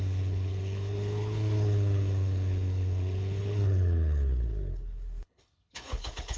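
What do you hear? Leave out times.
Car engine revved repeatedly while it stands, with clip-on whistle inserts in the exhaust tailpipe sounding a turbo-like tone that rises, holds and falls with the revs.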